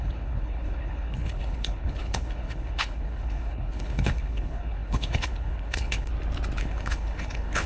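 Scissors snipping through a stiff clear plastic blister pack: a string of sharp, irregular snips and plastic clicks over a low steady hum.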